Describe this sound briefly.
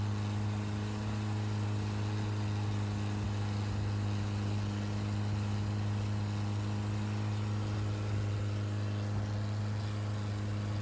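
Long-tail boat's exposed stern-mounted car engine running steadily at cruising speed through a short open exhaust pipe, a loud, even drone that holds one pitch throughout.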